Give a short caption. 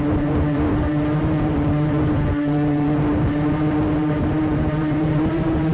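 Quadcopter drone's electric motors and propellers buzzing steadily in flight, the pitch wavering slightly now and then.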